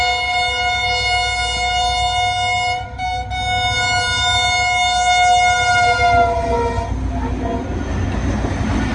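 HGMU-30 diesel-electric locomotive's horn sounding one long, loud blast with a brief break about three seconds in, the pitch sagging slightly as the locomotive passes at speed. A low engine rumble runs underneath, and after the horn stops the rushing rumble of the coaches going by takes over.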